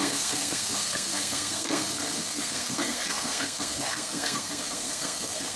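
Yogurt-and-spice masala sizzling in hot oil in a kadai while being stirred constantly with a spatula: a steady frying hiss with a few sharp clicks of the spatula against the pan, the loudest about one and a half seconds in.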